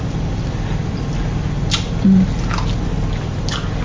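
Close-miked chewing of corn on the cob, with a few sharp wet mouth clicks about two seconds in and again near the end, and a brief hummed "mm" just after two seconds, over a steady low hum.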